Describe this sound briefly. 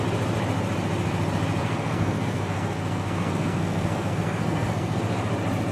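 A concrete mixer's 12–15 hp diesel engine running steadily.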